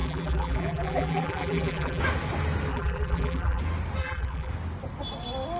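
Columbian Brahma chickens clucking, a few short wavering calls, over a steady low hum.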